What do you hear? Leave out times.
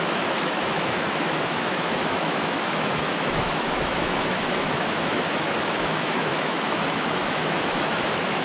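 Creek water running steadily over a rocky riffle, an even rushing hiss.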